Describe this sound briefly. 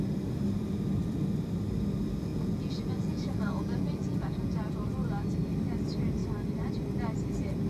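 Steady cabin noise of an airliner descending on approach: a constant low rumble of engines and airflow with a steady hum.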